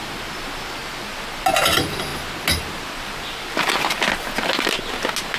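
A bag of coffee being handled and opened: short, sharp crinkles and rustles, a cluster about one and a half seconds in, then a quicker run of them from about three and a half seconds in.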